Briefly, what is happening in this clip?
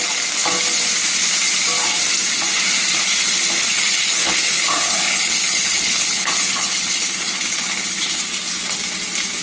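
Sliced onions sizzling in hot oil in an iron kadai, stirred with a slotted spatula that scrapes and clicks against the pan now and then.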